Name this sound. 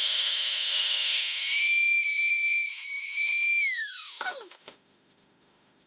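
belt sander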